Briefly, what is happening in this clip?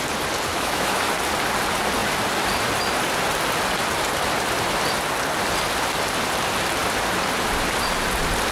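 Steady rain: an even hiss of falling drops, with a few slightly louder single drops now and then.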